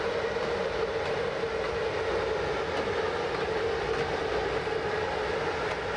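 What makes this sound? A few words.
electric locomotive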